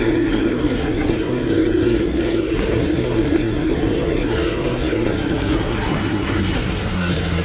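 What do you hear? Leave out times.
BMW S 1000 R's inline-four engine running under way on the road.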